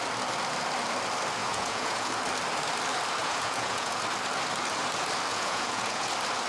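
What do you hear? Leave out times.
OO gauge model freight train running along the layout's track: a steady rolling rattle of small metal wheels on rail, with fine clicking running through it.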